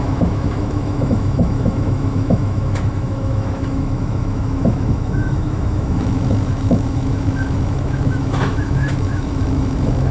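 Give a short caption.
Siemens SIBAS 32 IGBT VVVF traction inverter of a Class 333 electric multiple unit, its whine jumping up and down in pitch in steps as it changes modulation modes under power.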